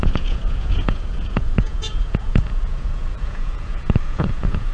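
Low rumble of a vehicle driving slowly, picked up by a camera mounted on its bonnet, with irregular sharp knocks and clicks scattered through it.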